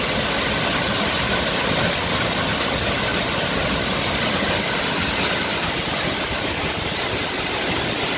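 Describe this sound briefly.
Benang Stokel's twin waterfalls pouring onto the rock pool below: a loud, steady rush of falling water with a deep rumble underneath.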